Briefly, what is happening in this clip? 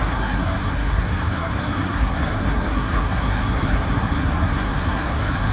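Motorcycle riding at steady road speed, heard from a bike-mounted camera.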